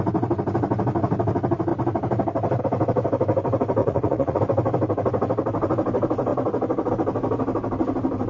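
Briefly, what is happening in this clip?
Top-load washing machine running with a loud, steady mechanical drone: the abnormal noise of a faulty machine.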